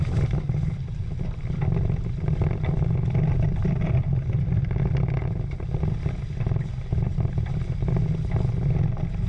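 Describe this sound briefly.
Wind buffeting the GoPro and water rushing and splashing past the hulls of a Prindle 16 catamaran under sail: a steady deep rumble with the hiss of spray.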